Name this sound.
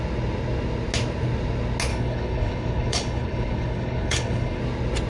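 flintknapping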